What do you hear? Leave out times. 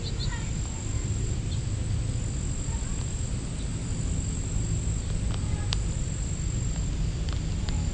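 Outdoor yard ambience: a steady low rumble.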